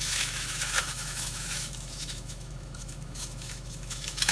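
Crackers crushed by hand and dropped into a slow cooker, with the plastic cracker sleeve crinkling: a crackly rustling, busiest in the first two seconds, with a few small clicks.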